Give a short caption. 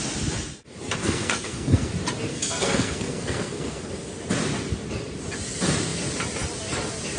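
Factory workshop noise with steady hissing, in three short cut clips.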